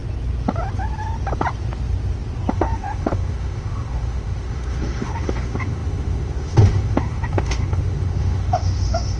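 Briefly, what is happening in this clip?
Chickens clucking and calling on and off.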